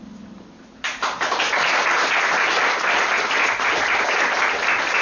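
The last low note of a string ensemble dies away, then an audience starts applauding about half a second in and keeps clapping steadily.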